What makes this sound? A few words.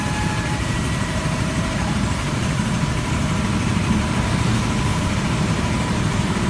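crossing signal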